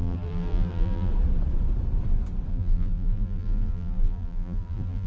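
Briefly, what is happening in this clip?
Car driving on city streets, heard from inside the cabin: a steady low rumble of engine and tyres on the road.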